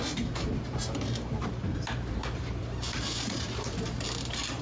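Dry-erase markers tapping and scratching on a whiteboard: a string of sharp clicks with a couple of short scratchy strokes.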